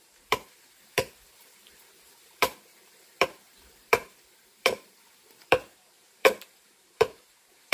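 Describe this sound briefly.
An axe chopping into a log to hollow it out into a trough.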